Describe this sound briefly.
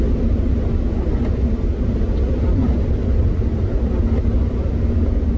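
Steady road noise inside a car cruising at motorway speed on a rain-soaked road. A low rumble of tyres and wind carries a steady hum from the drivetrain.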